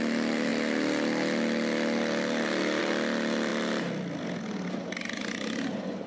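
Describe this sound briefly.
Small garden pulling tractor's engine run hard while dragging a weight-transfer sled.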